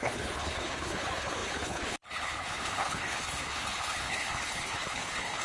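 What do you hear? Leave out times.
Caterpillar tracked excavator's diesel engine running steadily under working load as it swings and dumps soil into a dump truck, with a few sharp knocks.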